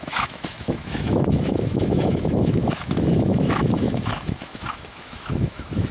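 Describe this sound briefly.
Hoofbeats of a barefoot half-Appaloosa, half-Thoroughbred mare cantering on a dirt arena.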